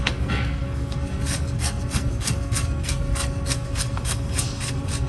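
Hand ratchet wrench clicking in quick even strokes, about five clicks a second, as a bolt on the EGR valve is loosened, after a few fainter scrapes of the tool.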